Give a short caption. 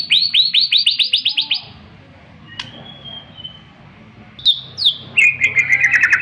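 White-rumped shama singing.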